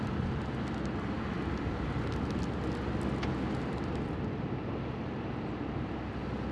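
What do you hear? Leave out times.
Tractor diesel engines working under load. First the Fendt 718 Vario pulls a power harrow and drill, fainter.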